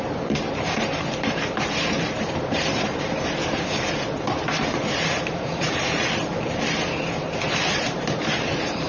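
A hand tossing oil-coated potato wedges in a plastic bowl: soft wet shuffling with a few sharp knocks of wedges against the bowl, bunched near the start, in the middle and once near the end.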